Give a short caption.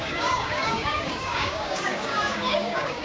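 Overlapping chatter of sideline spectators, mixed with children's voices calling out.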